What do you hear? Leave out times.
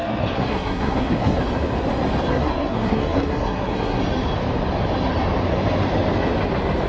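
Freight train cars rolling past close by: a steady, loud rumble and clatter of steel wheels on the rails.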